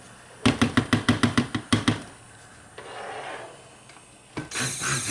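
A quick run of about a dozen rattling clicks lasting a second and a half, then plastic measuring pitchers and utensils clattering on a countertop as they are moved about.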